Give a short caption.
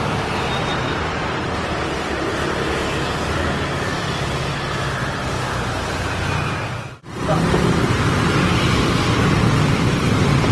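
Steady road traffic noise with a low rumble.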